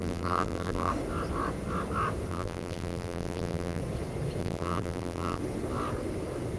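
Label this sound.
animal calls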